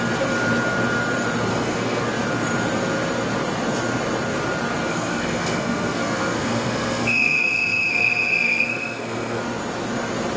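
Steady hum and hiss of a Tobu 100-series Spacia electric train standing at a station platform. About seven and a half seconds in, a steady high-pitched beep sounds for about a second and a half.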